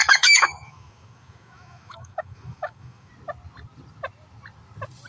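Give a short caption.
Grey francolin calling.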